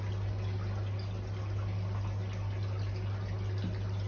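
Water from a filter's return pipe pouring and trickling steadily into a turtle tub, over a steady low hum.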